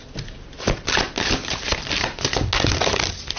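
Tarot cards shuffled by hand: a quick run of crisp card-on-card flicks and riffles that starts about half a second in and goes on for about three seconds, thinning out near the end.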